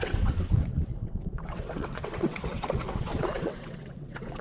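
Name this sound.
wind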